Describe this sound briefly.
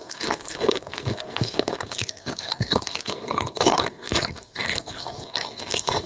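Broken clay pot pieces, dipped in a white cheese dip, being bitten and chewed: dense, irregular crunching and sharp cracks.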